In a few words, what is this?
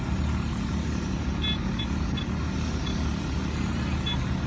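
metal detector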